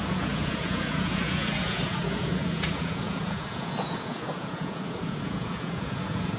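A motor vehicle's engine running steadily close by, a low rough hum over a steady noise, with one sharp click about three seconds in.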